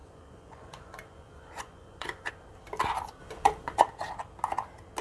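Light clicks and taps of a utensil against metal vessels as coarsely crushed coconut paste is scooped into an aluminium pressure cooker. The taps begin about two seconds in, with the loudest a second later.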